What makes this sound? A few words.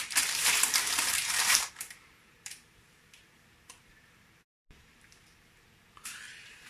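food packaging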